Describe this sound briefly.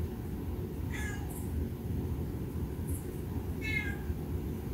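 Three faint, short animal calls, each a brief pitched cry, over a steady low hum.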